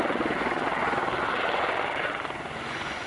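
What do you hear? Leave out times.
Light single-engine helicopter flying low, its rotor and engine noise swelling and fading as it passes back and forth.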